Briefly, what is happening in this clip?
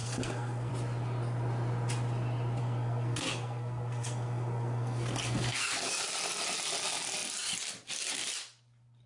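A steady low hum with scattered clicks and knocks.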